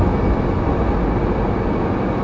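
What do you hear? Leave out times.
Car driving slowly, heard from inside the cabin: a steady low rumble of engine and tyres on the road.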